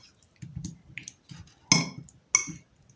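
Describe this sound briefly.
A metal spoon clinks against a ceramic plate while cucumber slices are stirred into mayonnaise: about seven sharp, irregular clinks, with soft mixing between them.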